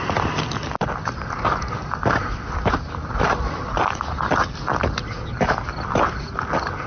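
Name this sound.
footsteps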